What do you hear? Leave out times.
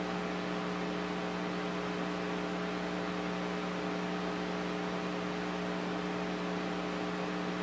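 Steady electrical mains hum: a low tone with a stack of higher overtones over a faint hiss, unchanging throughout.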